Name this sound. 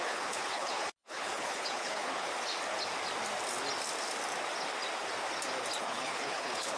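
river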